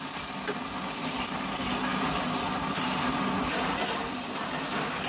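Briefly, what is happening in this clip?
Lobster halves frying in a thick sauce in a pan, sizzling steadily, while a metal spoon stirs and scrapes against the pan with occasional light knocks.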